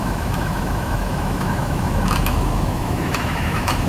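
A few faint, sharp clicks over near silence: a tiny camera screw being turned backwards with a small spectacles screwdriver until its thread drops into place in the hole, the click that shows the thread is lined up before screwing it in.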